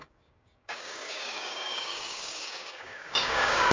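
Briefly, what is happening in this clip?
Corded Ridgid circular saw winding down after a crosscut.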